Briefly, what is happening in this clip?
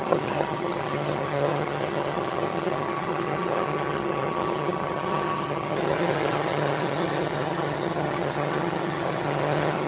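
Vehicle engines idling.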